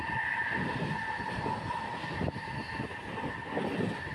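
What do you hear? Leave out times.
Express passenger train running at speed, heard from an open coach door: steady rumble and wheel clatter over the rails.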